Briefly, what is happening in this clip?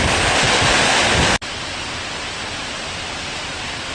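Heavy rain pouring down, a loud steady hiss with wind buffeting the microphone.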